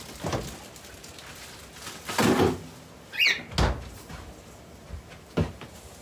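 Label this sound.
door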